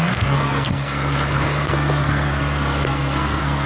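Outboard motor of a small rescue boat running steadily through floodwater, its pitch rising briefly at the start as the engine speeds up. A few short sharp knocks sound over it.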